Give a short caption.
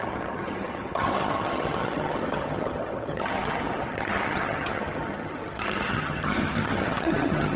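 Badminton racquets striking a shuttlecock in a rally.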